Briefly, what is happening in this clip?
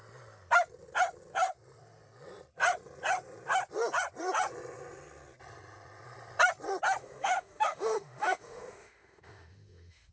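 A small short-haired tan dog barking repeatedly in quick volleys of several barks, with short pauses between the volleys.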